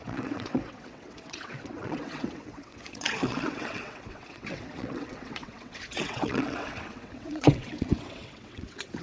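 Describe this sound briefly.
Kayak paddling.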